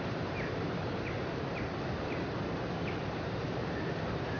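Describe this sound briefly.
American dipper singing.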